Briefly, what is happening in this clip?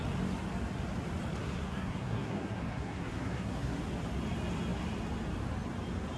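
Steady city road traffic: cars and motorcycles running along a multi-lane boulevard, a continuous rumble with no pauses.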